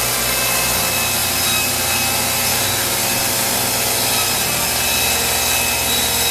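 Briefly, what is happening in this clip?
Woodland Mills HM122 portable bandsaw mill running steadily, its gas engine driving the band blade through a pine log.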